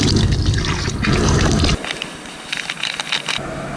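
A loud rush of water noise lasting about two seconds that starts and cuts off abruptly, followed by fainter background noise.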